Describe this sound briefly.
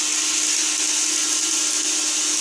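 N-scale model electric trains running on the layout's track.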